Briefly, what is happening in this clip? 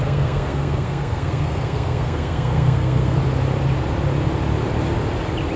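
Diesel locomotive engine running with a steady low hum, mixed with road traffic (cars and motorcycles) passing close by.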